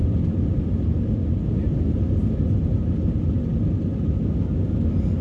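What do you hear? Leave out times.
Cabin noise of an Airbus A321 taxiing: a steady low rumble from its jet engines at low power and the rolling airframe, with faint steady whining tones above it.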